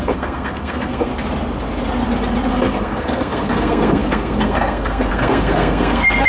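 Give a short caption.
Passenger train moving off, a steady rumble with its wheels clicking over rail joints, the clicks coming faster and louder.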